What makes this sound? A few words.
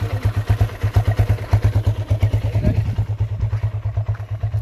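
motorcycle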